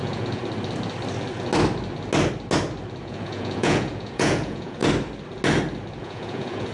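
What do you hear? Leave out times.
Seven sharp slaps of bare palms on a large 800x800 mm floor tile, bedding it into place.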